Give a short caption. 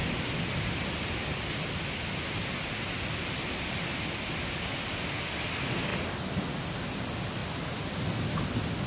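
Thunderstorm: steady rain hiss with low rumbling thunder.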